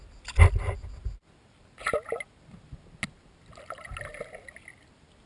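Water sloshing and gurgling around a camera held at and under the lake surface, in several separate bursts; the loudest comes about half a second in. A sharp click a little past the middle.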